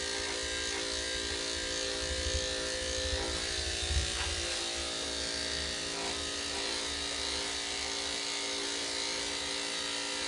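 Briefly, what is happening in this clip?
Electric dog grooming clippers running with a steady hum, with a few small clicks.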